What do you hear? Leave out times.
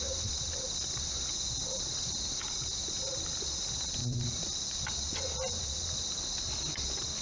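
A steady, high-pitched chorus of night insects, with a few sharp clicks of a fork scraping and tapping a metal pot while eating.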